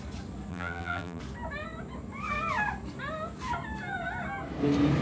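Dogs whimpering during whelping: a run of about six short, high-pitched cries that rise and fall in pitch.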